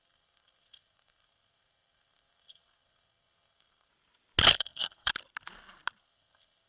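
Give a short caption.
Underwater sound from a camera towed on a fishing line behind a swimbait.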